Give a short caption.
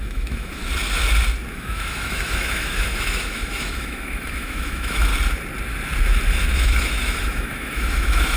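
Skis running on groomed snow.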